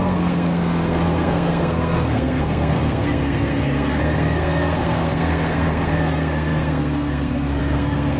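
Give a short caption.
Sport ATV's engine running steadily as it rides along a dirt trail, heard from the rider's seat.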